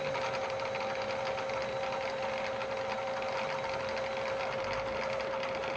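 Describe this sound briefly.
Milling machine running steadily, its motor and spindle giving a constant pitched tone.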